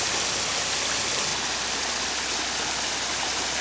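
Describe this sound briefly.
Water running steadily over small stone spillways and splashing into shallow pools of a backyard disappearing-waterfall stream.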